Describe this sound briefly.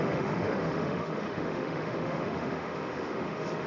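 Steady cabin noise of an Airbus A320-232 in flight: its IAE V2500 turbofan engines and the airflow along the fuselage, heard from a window seat over the wing while the airliner climbs through cloud.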